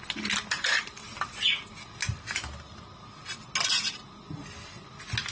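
Plastic cups with foil lids being handled on a kitchen countertop: the lids are peeled back and the cups set down, giving a scatter of light clicks and knocks and a short rustle of foil about three and a half seconds in.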